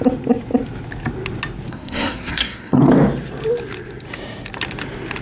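Small metallic clicks and clinks of hand tools and harness clips being worked on an engine's wiring. A person laughs briefly in the first second, and there is a short vocal sound about three seconds in.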